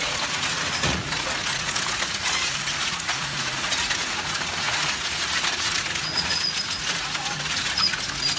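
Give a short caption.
Twin-shaft scrap metal shredder tearing and crushing scrap metal strips between its hooked cutter discs: a continuous loud din of metal cracking, grinding and clattering, with a low hum underneath.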